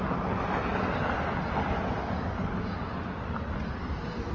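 Steady rush of road traffic, with a low rumble, swelling around a second in as a vehicle passes.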